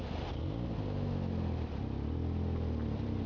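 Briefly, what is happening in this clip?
Car engines running and accelerating away at close range over a steady low engine drone.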